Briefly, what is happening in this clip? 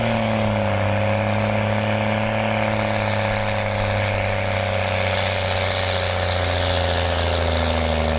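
Case IH Puma tractor's six-cylinder diesel engine running hard under heavy load as it pulls a weight-transfer sled, its note dipping and shifting a few times as the load builds.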